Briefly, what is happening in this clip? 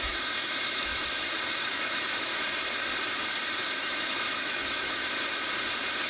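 A 13-inch cone fountain firework burning, giving off a steady, even hissing rush as it jets sparks.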